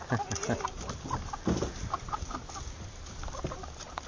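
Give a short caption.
A small flock of chickens clucking in short, scattered calls as they move about their pen after being let out of the coop.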